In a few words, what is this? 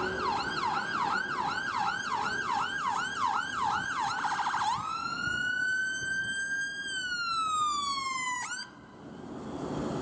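ambulance siren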